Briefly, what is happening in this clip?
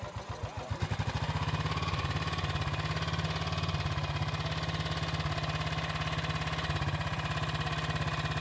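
Old motorcycle engine idling with an even, pulsing beat.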